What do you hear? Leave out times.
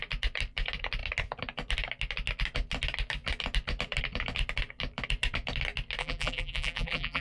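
Royal Kludge R75 mechanical keyboard with RK Cream/Chartreuse linear switches and PBT Cherry-profile keycaps being typed on fast and continuously.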